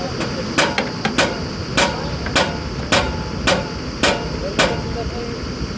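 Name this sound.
drilling rig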